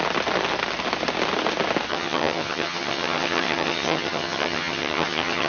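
Heavy rain falling steadily on a fabric canopy overhead, a dense even hiss full of countless small drop ticks.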